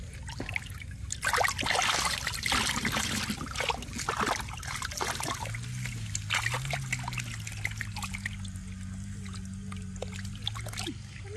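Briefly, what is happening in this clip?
A large fish thrashing in shallow muddy water, splashing in bursts.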